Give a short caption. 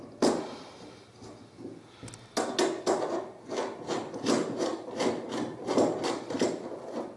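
Irregular clicks, taps and scrapes of metal parts being handled as a home-made folding grill is put together: steel tubes, rods and a wing nut knocking and rubbing. The clicks come in quick runs.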